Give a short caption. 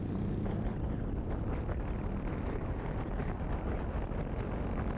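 Small single-cylinder motorbike engine running steadily at road speed, heard from on board with wind rushing over the microphone.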